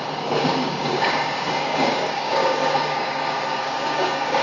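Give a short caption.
A machine runs steadily as it moves chopped straw along a metal channel, with a constant hum and an irregular rustle and scrape from the straw. A higher whine comes and goes several times.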